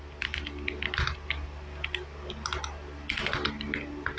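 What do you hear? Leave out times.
Fast touch typing on a DZ60 mechanical keyboard fitted with Koala switches in an aluminium case: a dense patter of key clacks in runs, broken by brief pauses.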